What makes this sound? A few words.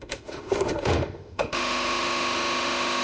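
water tap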